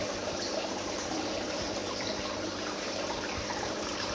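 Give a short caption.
Submersible aquarium pump running, water trickling and splashing steadily into the tank with a low steady hum.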